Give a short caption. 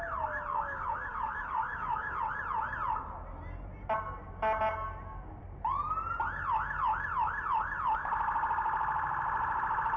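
Emergency vehicle sirens switching between a fast warbling yelp and a slow rising-and-falling wail.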